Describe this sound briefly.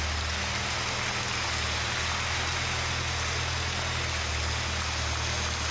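Aircraft tow tractor's engine running steadily with a low hum as it tows a flying boat.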